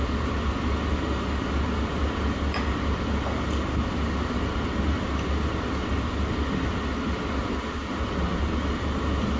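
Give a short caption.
A steady low mechanical hum, with a few faint clicks here and there.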